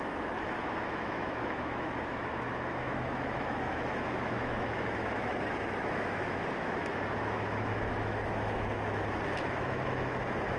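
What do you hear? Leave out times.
Fast river whitewater rushing over rocks in a steady, loud wash.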